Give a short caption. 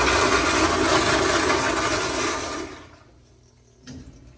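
American Standard Madera commercial toilet flushed by its chrome flushometer valve.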